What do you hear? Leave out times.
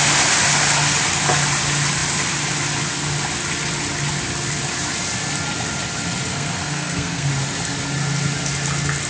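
Rock waterfall splashing into a swimming pool over a low hum.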